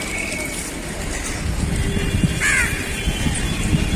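A crow caws once, a short call falling in pitch, a little over two and a half seconds in, over a low rumbling noise on the microphone.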